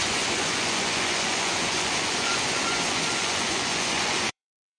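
Heavy rain falling in a steady hiss, which cuts off suddenly about four and a half seconds in.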